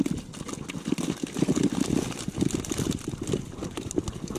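A catch of live fish being tipped from a mesh keepnet into a plastic bag: a rapid, irregular clatter of fish flapping and slapping against each other, with the net and bag rustling.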